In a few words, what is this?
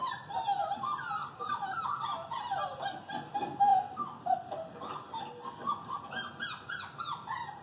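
dog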